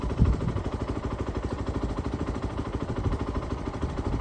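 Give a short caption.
Hero XPulse 200's single-cylinder engine running under throttle on a rocky track, with frequent clatters and knocks from the bike over the stones.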